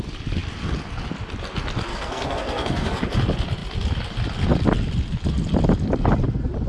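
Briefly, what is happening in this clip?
Wind buffeting the camera's microphone in uneven gusts, a low rumble rising and falling throughout, over the general noise of a busy city street.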